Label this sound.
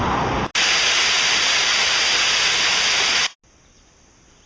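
hiss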